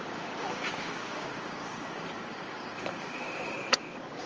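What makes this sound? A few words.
forest ambience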